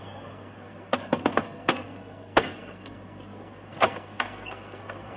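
Knocking on a door: five sharp knocks in a quick, uneven rhythm, then one louder knock, and two more sharp clicks about a second and a half later. A low steady hum sits underneath.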